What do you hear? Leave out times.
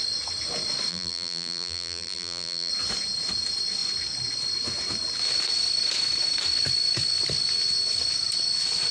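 A steady, high-pitched insect chorus, several held tones at once.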